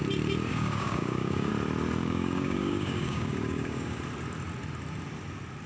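Road traffic pulling away over a level crossing: motorcycle and car engines accelerating, their pitch rising, with the sound gradually fading out over the last couple of seconds.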